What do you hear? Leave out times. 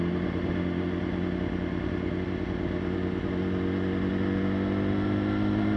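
BMW S1000RR inline-four engine running on the move.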